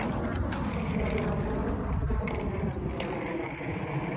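Inline skate wheels rolling over a concrete sidewalk, a steady rumble with a few sharp clicks along the way.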